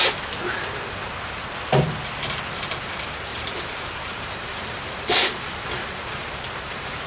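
A single rifle shot from an M38 Mosin-Nagant carbine about two seconds in: one short, sharp crack with a low thump. Two softer, longer scraping sounds come just after the start and at about five seconds.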